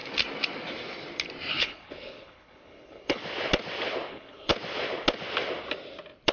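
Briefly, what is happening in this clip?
A string of pistol shots from a 1911 during a timed course of fire.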